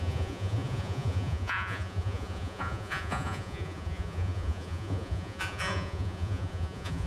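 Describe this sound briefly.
A long-handled metal skimmer scraping and clanking against a large kazan as fried meat is lifted out of hot oil, with about eight sharp strikes at uneven intervals.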